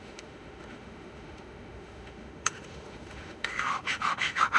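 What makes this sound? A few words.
spoon scraping pan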